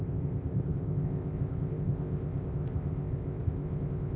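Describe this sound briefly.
Steady low rumble of road and engine noise inside a car's cabin while driving at highway speed.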